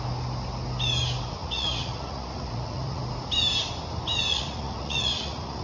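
A short, high call note repeated six times, about one a second, over a steady low hum.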